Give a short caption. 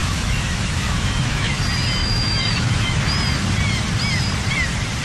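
Outdoor nature ambience.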